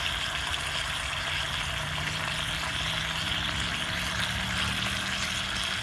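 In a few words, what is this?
frying bacon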